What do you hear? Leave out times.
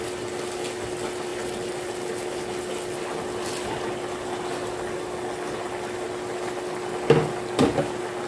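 Milkfish in coconut milk simmering in a pan on a gas burner.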